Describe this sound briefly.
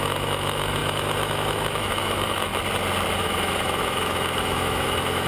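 AJS 650 CSR parallel-twin motorcycle engine running steadily under way, heard from the rider's seat, its pitch shifting a few times as the speed changes, with wind noise over it.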